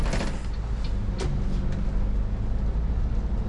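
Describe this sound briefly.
Bus engine and road noise heard from the driver's seat while driving, a steady low rumble.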